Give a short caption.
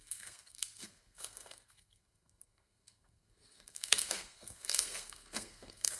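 Hands squishing, kneading and stretching a pink slime mixed with small beads, giving dense, irregular crackles and pops.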